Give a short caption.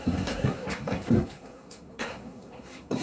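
A few separate knocks and thumps as a person gets up from a wooden kitchen chair and moves about.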